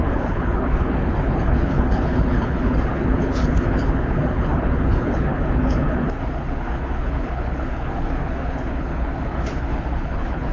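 Steady cabin noise of a Boeing 737 MAX 8 at altitude: a constant rush of air with engine hum. About six seconds in, the steady low drone drops out and the noise becomes a little quieter.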